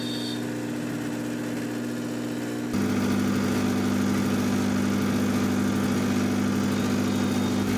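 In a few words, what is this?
hot air gun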